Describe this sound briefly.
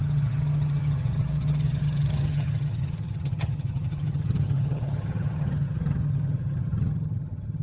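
Honda 300 ATV engine running under load as the quad wades through a deep mud hole.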